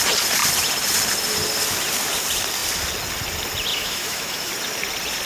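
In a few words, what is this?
hoofbeats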